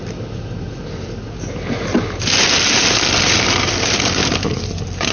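Thin black plastic bag crinkling and rustling as a hand reaches into it, starting about two seconds in and fading after a couple of seconds.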